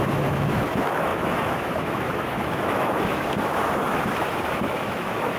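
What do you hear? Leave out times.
Wind buffeting the microphone over open water.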